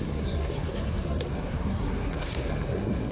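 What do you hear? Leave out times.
A steady rumbling noise with a few birds chirping and some light clicks.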